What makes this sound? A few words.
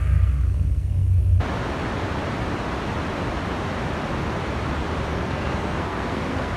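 static noise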